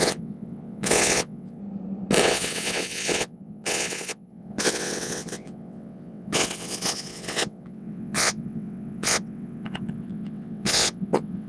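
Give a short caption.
Wire-feed welder laying short tack welds on steel tabs.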